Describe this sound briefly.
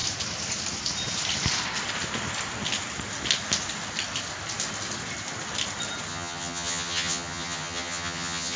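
Light winter hail mixed with rain falling: a steady patter dotted with many sharp ticks.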